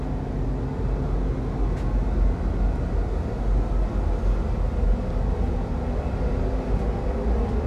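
Low, steady rumble of handling and footfall noise on a handheld camera's microphone as it is carried at walking pace, with a faint click about two seconds in.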